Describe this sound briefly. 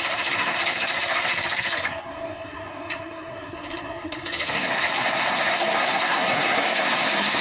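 Wood lathe motor humming steadily while a gouge cuts into a spinning stone pine blank, roughing it down to round.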